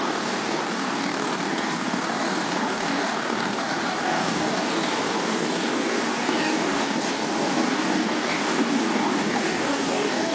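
Diesel tractor engines running steadily and loudly: a Mahindra 575 DI close by and a Mahindra Arjun Ultra 605 driving behind it.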